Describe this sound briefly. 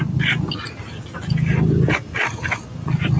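Grooming brush raking through a short-haired cat's coat against the lie of the fur.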